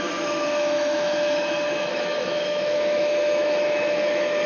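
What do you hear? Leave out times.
Hoover Spin Scrub Max Extract 77 carpet cleaner's suction motor running steadily with a constant whine, sucking water out of wet carpet.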